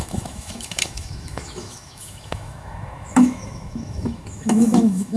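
A few sharp clicks and knocks, the loudest a little before three and a half seconds in, from a plastic water jug and clear plastic tubing being handled.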